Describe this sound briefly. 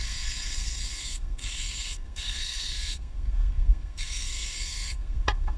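Aerosol can spraying onto a motorcycle's drive chain in repeated hissing bursts.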